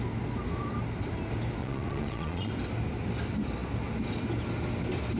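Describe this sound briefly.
KRL Commuter JR 203 series electric train rolling slowly past, with a steady running rumble and irregular clacks of its wheels over rail joints and points.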